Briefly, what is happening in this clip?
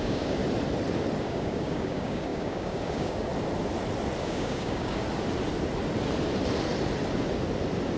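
Ocean surf breaking among rocks and washing up a sand beach.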